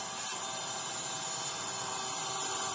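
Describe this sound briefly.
Hilti cut-off saw wet-cutting concrete pavers.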